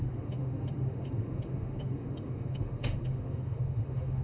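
Loud, steady low rumble of engine and road noise inside the cabin of a high-mileage car while it is driven. Over it, a light regular ticking about three times a second, with a sharp click about two and a half seconds in and another near the end.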